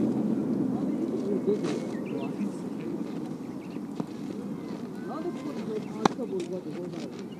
Deba, Ritto, Shiga, Japan - Pee Wee Baseball Practice
Little boys are doing batting practice. We can hear the pig of a metallic bat striking balls that the coach pitches gently. Trains and car traffic can be heard in the background.
13 April 2014, ~16:00